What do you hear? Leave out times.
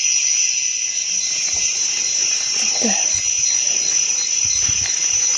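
Steady, shrill chorus of forest insects, a continuous high drone. A few faint dull knocks sit underneath.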